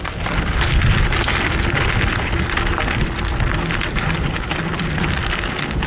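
Bicycle tyres rolling over a gravel road, with loose stones crunching and ticking under the wheels and a steady low wind rumble on the microphone.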